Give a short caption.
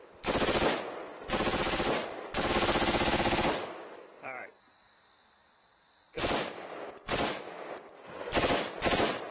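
Fully automatic rifle fire from an M16A2, a Czech vz-58 and a Polish AK-47.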